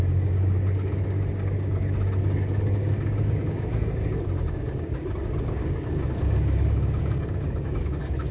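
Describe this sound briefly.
Steady low engine rumble and road noise from inside a moving vehicle driving in traffic.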